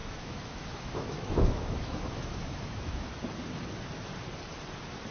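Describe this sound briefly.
Steady hiss of heavy rain.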